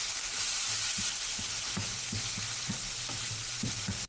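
Onion and spice masala sizzling in butter in a nonstick pan while a wooden spatula stirs it, the spatula knocking and scraping against the pan about every half second.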